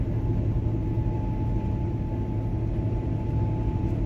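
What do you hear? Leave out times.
Steady running noise of a car driving along a paved road: low engine and tyre rumble with a thin, steady high whine over it.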